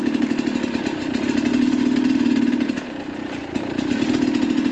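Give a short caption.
2022 Sherco 300 SE Factory's two-stroke single-cylinder engine running on the trail.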